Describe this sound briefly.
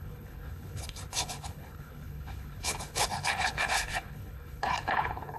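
A kitchen knife cutting a cucumber lengthwise and halving a lemon on a wooden board.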